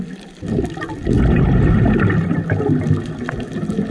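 Scuba diver's exhaled bubbles rushing out of the regulator, heard through the camera's underwater housing. The burst starts a little over a second in and fades away, with faint scattered clicks throughout.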